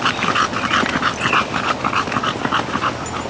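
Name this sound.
dog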